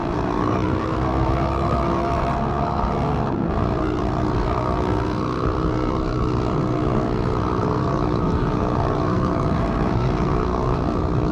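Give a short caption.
Yamaha XTZ trail bike's single-cylinder four-stroke engine running loud with only the header pipe and no muffler, heard from the rider's seat while riding.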